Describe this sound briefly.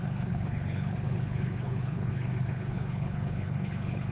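1990 Toyota 4Runner's V6 engine idling steadily, heard from underneath the truck.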